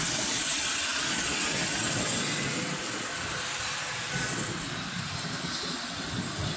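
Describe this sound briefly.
Heavy rain hissing steadily as the downpour eases off, the hiss slowly growing quieter. Cars now and then swish past on the wet road below.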